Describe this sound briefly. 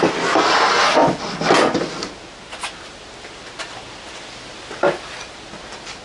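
A plywood panel-cutting sled and boards being slid and set down on a table saw top, with the saw switched off.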